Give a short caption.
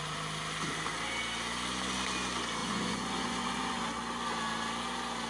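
Lada Niva's engine running under load as it crawls through deep mud and water, the engine note rising and falling with the throttle.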